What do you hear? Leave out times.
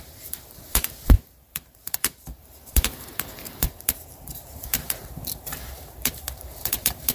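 Kindling fire of dry twigs and split wood sticks crackling, with many sharp, irregular snaps and pops as it catches.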